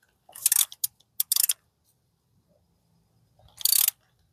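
Socket ratchet clicking in short bursts as it drives in a 12 mm bolt, three quick bursts in the first two seconds and another near the end.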